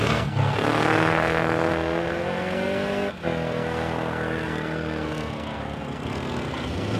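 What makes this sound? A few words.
car engine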